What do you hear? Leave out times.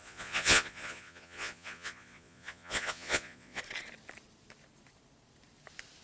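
Plastic foil blind-bag packet of Lego minifigures being cut open with scissors and pulled open by hand, crinkling in bursts of sharp crackles.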